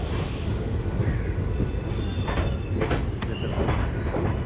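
Passenger train rolling into a station, heard from an open coach doorway: a steady low rumble with a few clacks over the rail joints. From about two seconds in, a high steady squeal of the braking wheels joins it as the train slows to stop.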